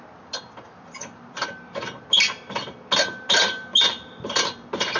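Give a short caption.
Hammer blows on metal, each ringing briefly: a few spaced strikes.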